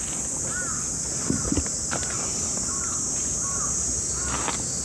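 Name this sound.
animal call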